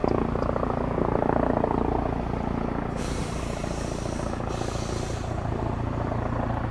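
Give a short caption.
Eurocopter EC135 T2+ air ambulance helicopter's rotors and turbine engines, growing steadily louder as it flies in low toward the listener and comes into a hover.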